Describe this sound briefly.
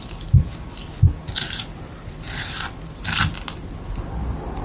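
Silicone spatula mashing and scraping cream cheese and sugar in a glass bowl.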